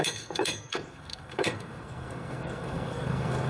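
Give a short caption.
Hand wrench working the shoe guide bolts on a military truck's rear drum-brake backing plate.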